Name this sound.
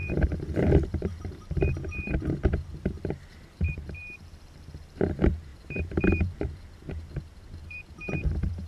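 beeper collar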